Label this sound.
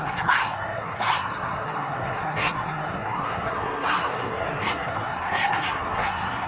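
traffic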